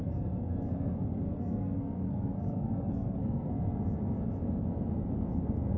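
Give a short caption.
Red (Brownian) noise: a steady, deep rushing hiss with most of its weight in the low end, unchanging throughout.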